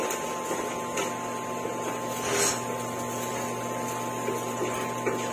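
Steady electrical hum with a faint hiss, broken by a few soft knocks, the loudest about two and a half seconds in.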